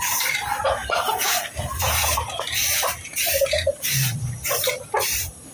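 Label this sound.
rubbing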